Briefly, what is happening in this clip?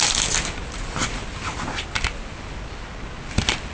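Plastic shrink-wrap being torn and peeled off a CD, crinkling in bursts.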